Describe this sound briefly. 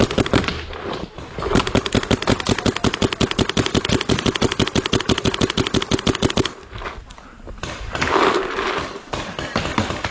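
Paintball marker firing in long strings of rapid, evenly spaced pops.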